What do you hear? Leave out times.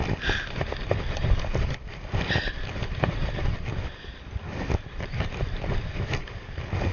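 Wind buffeting the microphone while a Shimano Ocea Jigger conventional reel is cranked against a hooked fish.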